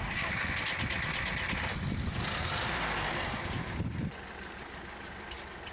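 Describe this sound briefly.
GAZ-69 jeep's four-cylinder engine being cranked by the starter and catching, after a few clicks and knocks from the cab.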